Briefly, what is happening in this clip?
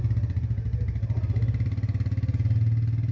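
Royal Enfield Meteor 350's single-cylinder engine running at low revs, its exhaust giving a steady low, fast-pulsing beat with a few brief swells.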